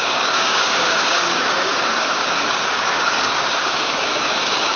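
Heavy rain pouring steadily, a dense, even hiss that does not let up.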